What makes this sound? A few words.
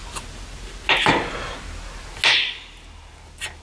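hand rubbing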